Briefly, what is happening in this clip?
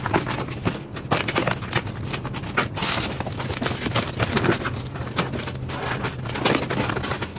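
Corrugated polypropylene board being folded and handled as a knock-down pet carrier is assembled: irregular clicks, crackles and scrapes of the plastic sheet and its tabs, over a faint steady low hum.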